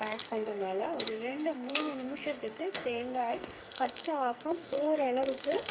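A spatula stirring and scraping frying curry leaves, onion and dal around a stainless steel pan. The scraping draws a wavering, rising and falling squeal from the pan with each stroke, over a light sizzle.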